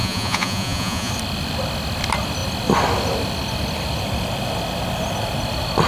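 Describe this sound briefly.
Steady chorus of night insects, a few unbroken high tones held together.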